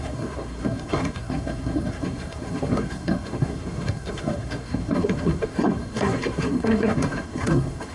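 Metal clicks, taps and rattles as screws are driven by hand through the back of a Masterbuilt electric smoker to fasten its heating element. The element shifts against the sheet-metal panel as they go in. The knocks grow sharper and more frequent in the second half.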